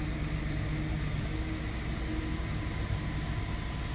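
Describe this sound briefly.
Narrow-gauge electric train standing at a station, its equipment humming steadily.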